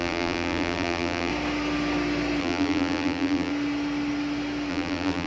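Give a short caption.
Steady machinery noise of a ship's engine room.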